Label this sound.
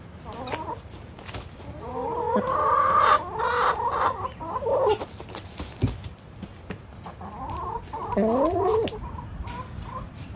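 chicken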